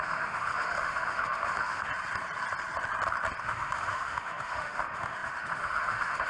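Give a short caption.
Märklin H0 model train running along the layout's track: a steady whirr from the motor and wheels, with frequent small clicks from the wheels and pickup on the rails.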